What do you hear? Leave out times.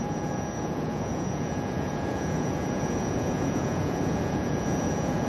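Jet aircraft engine running, a steady loud rush of noise with a thin, steady high whine over it.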